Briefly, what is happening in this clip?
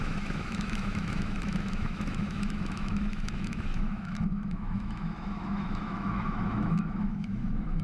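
Drift car's engine heard onboard, repeatedly revving up and easing off through the corners, with a steady rush of noise over it.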